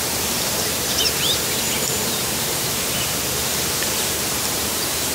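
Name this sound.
outdoor ambience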